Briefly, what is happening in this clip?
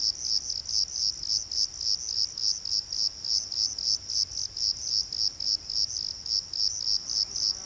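Crickets chirping: a steady, even train of short, high-pitched chirps.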